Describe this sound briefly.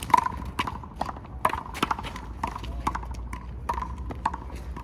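Handball rally.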